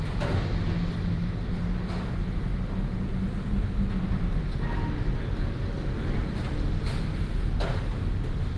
大仁街, Tamsui District - Early morning
Early morning, Raindrops sound
New Taipei City, Taiwan